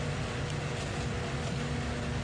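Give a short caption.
Steady low hum of an electric fan, with a few faint ticks.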